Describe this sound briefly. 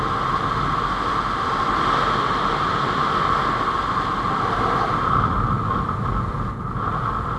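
Honda CBR600F4i inline-four engine running under way, mixed with wind rush on a helmet-mounted microphone.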